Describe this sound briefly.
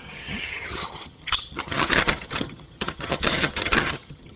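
Close-up mouth sounds of chewing a bite of chicken shashlik.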